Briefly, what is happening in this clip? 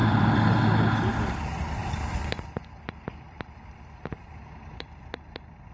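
Bizon combine harvester running steadily while harvesting wheat: a loud, even engine and threshing drone with a strong low hum.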